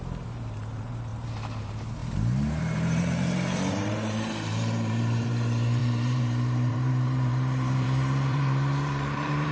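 BMW 635CSi's straight-six idling, then pulling away. The engine note rises about two and a half seconds in, dips briefly about four and a half seconds in, then climbs slowly as the car drives off.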